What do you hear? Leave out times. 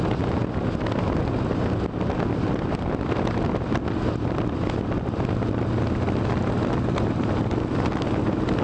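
Harley-Davidson V-twin motorcycle engine running steadily on the move, with wind rushing over the microphone.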